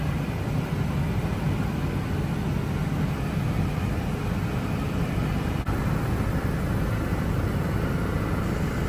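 Helicopter engine and rotor noise heard from inside the cabin in flight: a steady, loud, low-heavy running sound.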